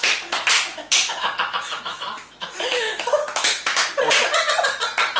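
Several people clapping their hands in quick, uneven runs of sharp, cracking claps, easing off briefly about two seconds in and then picking up again, with laughter in between.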